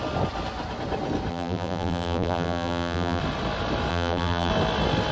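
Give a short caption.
Auto-rickshaw engine running as it drives along, heard from inside the open passenger cabin, with a few short knocks and rattles.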